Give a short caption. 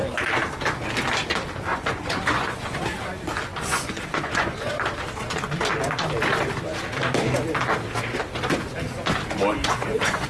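Indistinct voices of players and spectators around a baseball field, with scattered short knocks and clicks.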